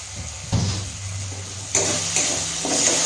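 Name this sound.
frying pan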